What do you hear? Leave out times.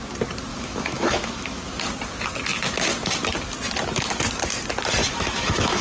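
Plastic packaging crinkling and crackling in irregular bursts as a parcel is unwrapped: a plastic courier bag and an inflatable air-column cushion wrap are handled and pulled apart.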